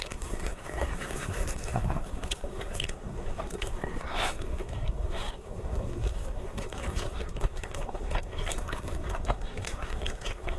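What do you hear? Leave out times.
Close-miked biting and chewing of pan-fried dumplings, with many small wet mouth clicks, over a steady low hum.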